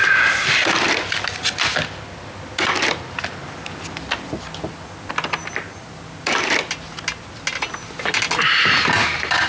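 Keys of a desktop printing calculator tapped in short quick runs with pauses between them: figures being added up.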